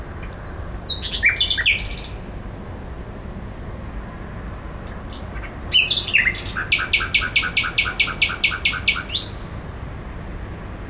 Kiefholzstraße / Mergenthalerring, Berlin - late Nightingale
on my way home I've heard this late Nightingale. The singers in June usually are lone males who couldn't manage to mate.
(SD702, AT BP4025)
Berlin, Germany, June 2019